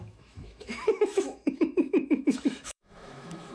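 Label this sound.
laughter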